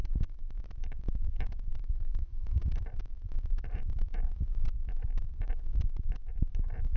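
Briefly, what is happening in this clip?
Loud, steady low rumble broken by irregular thumps and clicks: wind buffeting and handling noise on a handheld camera's microphone as it is carried along at walking pace.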